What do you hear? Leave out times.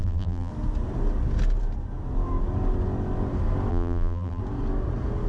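2017 BMW Alpina B7's twin-turbo V8 under hard driving on a race track, its note falling and rising as the car brakes for corners and accelerates out of them, over a steady rush of tyre and wind noise.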